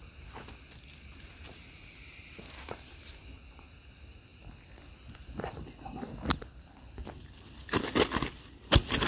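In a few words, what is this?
plastic bag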